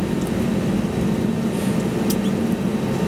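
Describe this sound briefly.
Steady cabin hum inside an Airbus A320neo with its CFM LEAP-1A engines running, heard from a seat near the front. The hum is mostly low, with a few faint thin tones above it and a few faint ticks.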